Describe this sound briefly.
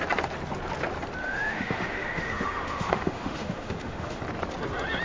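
Horse hooves clopping.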